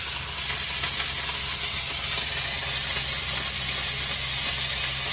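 Food sizzling in a wok on a gas hob: a steady frying hiss, over a low steady hum.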